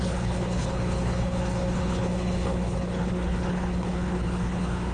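Aquarium pump equipment humming steadily, with the soft hiss of bubbles from an air stone in the tank.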